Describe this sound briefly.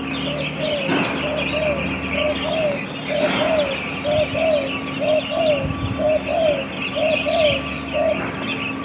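Wild birds chirping and twittering in many short high notes throughout.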